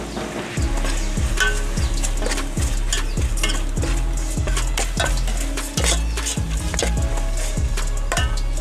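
Metal spatula stirring, scraping and knocking against an aluminium pot as meat fries in a yellow spice paste, with a sizzle. The knocks come irregularly, several times a second, starting about half a second in.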